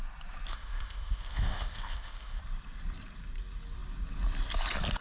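Inflatable boat under way over choppy sea, with a steady low rumble of wind on the microphone and water splashing along the hull. Near the end comes a louder rush of splashing, then the sound drops away abruptly to a muffled hush.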